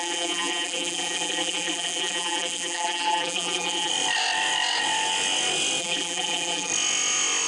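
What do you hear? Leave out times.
Lathe running with a hand-held turning tool cutting a spinning pen blank.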